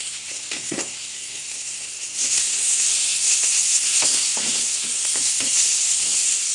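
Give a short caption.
Green chillies, curry leaves and onions sizzling in hot ghee in a clay pot, stirred with a wooden spoon that scrapes and knocks now and then.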